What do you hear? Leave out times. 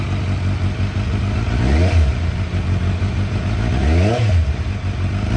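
2023 Kawasaki Z900 SE's inline-four engine idling through a midlink pipe and the stock muffler, its catalyst 'bread box' removed.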